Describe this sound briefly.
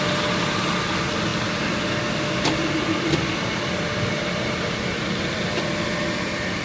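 Eldorado gun drilling machine running.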